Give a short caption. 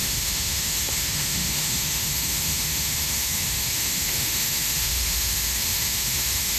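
Skewers of meat and vegetables sizzling on a hot gas grill: a steady hiss, with occasional low rumbles.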